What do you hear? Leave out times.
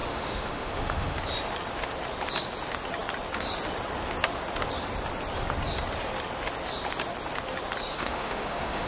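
Steady rain falling on tent canvas and foliage.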